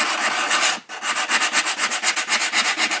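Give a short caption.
Sandpaper rubbed quickly back and forth along a wooden hatchet handle, scraping off old paint.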